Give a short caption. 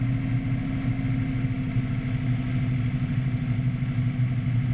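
Light aircraft's engine and propeller droning steadily, heard inside the cockpit.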